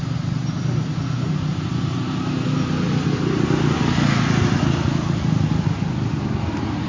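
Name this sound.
traffic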